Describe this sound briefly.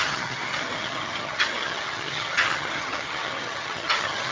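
Carrera slot cars running around a track: a steady whir from their small electric motors.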